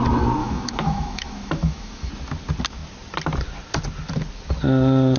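Computer keyboard typing: scattered, irregular key clicks. Near the end a person hums a short held "mmm" for about a second.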